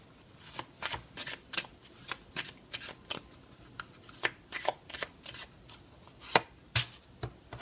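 A deck of Sibilla fortune-telling cards being shuffled by hand: a string of sharp card slaps and clicks, two or three a second, with a short pause midway.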